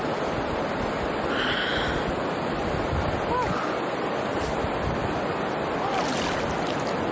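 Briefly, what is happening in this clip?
Shallow river water sloshing and splashing around a wader's hands and legs as she feels along the riverbed, over a steady rushing noise.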